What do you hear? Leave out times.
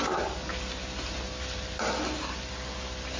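A slotted metal spoon stirring and turning beef fry in a kadai, with irregular clinks and scrapes against the pan over a faint sizzle.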